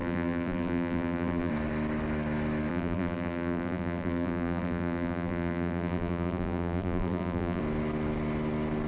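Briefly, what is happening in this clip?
A 40 hp Yamaha outboard motor running at a steady speed, pulling a rider on a tow line, with an even, unchanging pitch.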